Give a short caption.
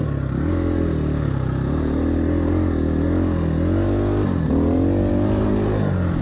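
2018 KTM 350 EXC-F's single-cylinder four-stroke engine running under load as the bike is ridden, its pitch rising and falling again and again with throttle and gear changes.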